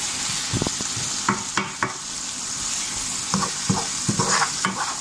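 Sofrito of onion, red pepper and tomato purée, with a pork bone, sizzling steadily in a nonstick frying pan. A wooden spoon stirs and scrapes against the pan several times, mostly in the second half.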